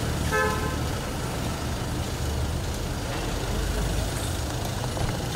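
A car horn gives one short toot about half a second in, over a steady low rumble of street traffic.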